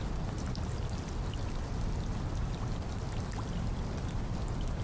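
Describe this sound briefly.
Steady heavy rain: an even rush of noise with scattered sharp drops ticking through it.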